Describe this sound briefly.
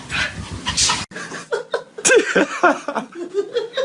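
Dog vocalising.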